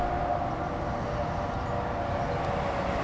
Schwäbisch Gmünd, Deutschland - River and Bridge
The sound of cars driving over a bridge that passes a river.